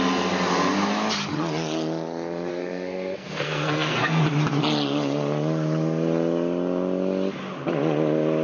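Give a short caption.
Rally cars at full throttle passing one after another, each engine note climbing steeply, dropping at a gear change and climbing again as the car accelerates.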